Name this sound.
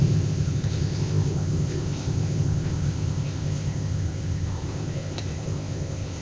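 rumble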